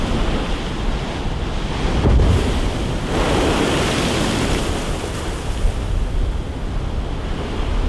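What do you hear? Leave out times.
Rough surf crashing and churning against a concrete seawall, swelling loudly several times as waves break. Wind buffets the microphone with a low rumble.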